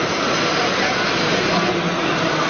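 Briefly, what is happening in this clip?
Steady running noise of radio-controlled model construction vehicles, a wheel loader and trucks, under continuous crowd chatter in a hall.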